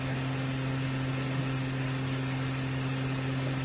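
Steady low electrical hum with an even hiss: the background noise of the sermon recording, with no voice. A faint click about one and a half seconds in.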